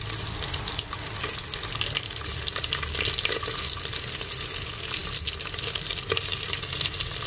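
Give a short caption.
Pieces of pork skin frying in hot fat in a metal pot: a steady sizzle full of small crackles and pops.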